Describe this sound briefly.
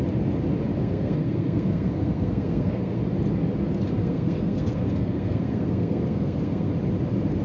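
Airliner engine and airflow noise heard inside the passenger cabin: a steady, deep roar that holds at an even level throughout.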